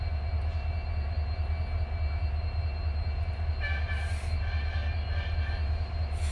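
Train running on Indian Railways track: a steady heavy low rumble with a thin high whine over it. A squeal of wheels rises midway, and two short hisses come about four and six seconds in.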